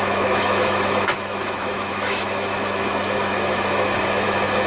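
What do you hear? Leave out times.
Home-made milling attachment driven by a 200 W treadmill DC motor, its 12 mm HSS three-flute end mill cutting hard steel bar on a Myford ML7 lathe: a steady motor and spindle sound with the noise of the cut.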